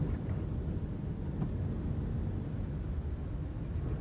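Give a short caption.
A car driving slowly through deep floodwater, heard from inside the cabin: a steady low rumble of the engine and water rushing and sloshing around the wheels.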